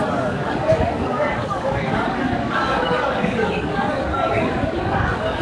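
Indistinct chatter of several voices talking over one another, steady throughout.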